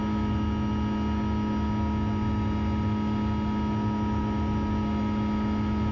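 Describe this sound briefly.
Cat 259D3 compact track loader's diesel engine and hydraulics running at a steady speed, heard from inside the cab as an even hum with a rumble beneath.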